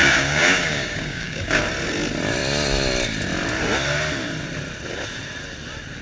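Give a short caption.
KTM 250 EXC two-stroke dirt-bike engine revving up and down again and again in short blips while the bike is worked through piled tyres, with clattering knocks and scrapes. Other dirt bikes rev close by.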